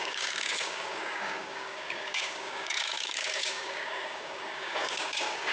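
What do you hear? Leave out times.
Hand peeler scraping the skin off a raw sweet potato in a series of short, irregular strokes.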